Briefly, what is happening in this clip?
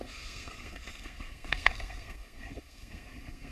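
Wind buffeting the microphone as a steady low rumble, with choppy waves slapping and splashing against a jet ski's hull in irregular sharp hits.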